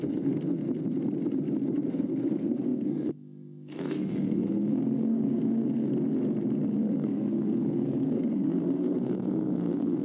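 Vehicle engine running steadily, its low hum wavering slightly in pitch, heard through the thin sound of old cine film. The sound briefly drops out a little over three seconds in.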